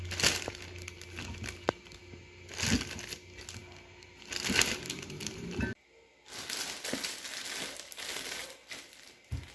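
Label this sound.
plastic bag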